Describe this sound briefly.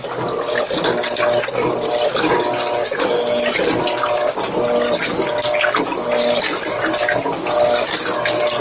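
Electrolux LT13B 13 kg top-loading washing machine agitating a load in soapy water: water churning and splashing continuously over the motor's hum, which comes and goes in short repeated strokes as the agitator swings back and forth.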